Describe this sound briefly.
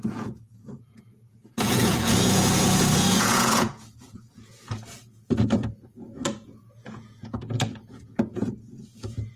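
Cordless drill driving screws into a wooden bed frame: a string of short trigger bursts.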